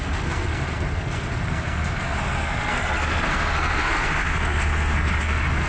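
Passenger coaches of an express train rolling past on the rails: a steady low rumble of wheels on track, with a rushing noise that swells about halfway through.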